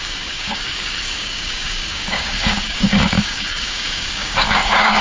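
Shallow stream rushing over rocks, a steady hiss of water, with two louder rough bursts of noise about two and a half and four and a half seconds in.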